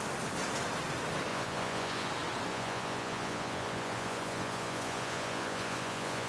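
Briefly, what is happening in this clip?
Steady rushing water: an even, unbroken hiss.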